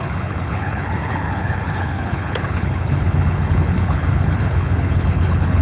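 ZCU-30 diesel locomotive approaching, its low engine rumble growing louder from about halfway through. A single sharp click sounds a little before the middle.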